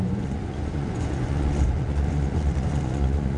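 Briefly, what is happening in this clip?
Mercedes-Benz O-500RSD coach's rear-mounted diesel engine running at cruising speed, heard from inside the cabin of the moving double-decker as a steady low drone mixed with road rumble, its pitch shifting slightly.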